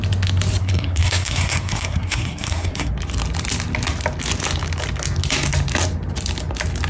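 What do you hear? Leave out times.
Soft protective wrapping crinkling and rustling in irregular crackles as it is pulled and peeled off a handheld remote controller.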